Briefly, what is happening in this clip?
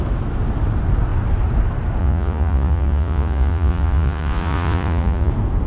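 Car driving on a wet road in the rain: a steady low rumble of engine and road noise under a hiss of tyres on wet tarmac.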